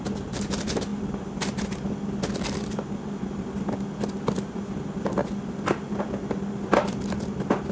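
Irregular light taps and soft rustles as wrapped, uncooked spring rolls are picked up and set down in a plastic tray, over a steady low hum.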